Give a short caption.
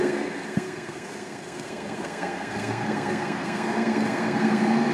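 Road traffic: motor vehicle engines running as vehicles pass, with a steady low hum.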